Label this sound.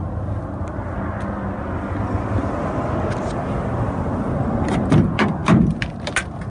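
car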